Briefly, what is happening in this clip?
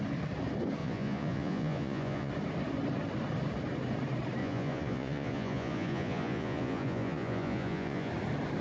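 Ocean surf washing steadily onto a beach, with wind on the microphone.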